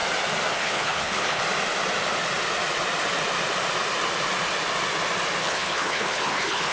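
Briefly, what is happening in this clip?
Steady rush of flowing water from a stream or waterfall.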